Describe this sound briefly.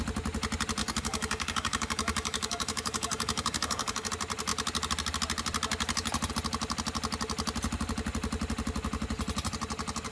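Honda XRE 300's single-cylinder engine idling, its exhaust putting out a steady rapid pulse, with a washer wedged into the muffler outlet to change the exhaust note. The level swells slightly a couple of times.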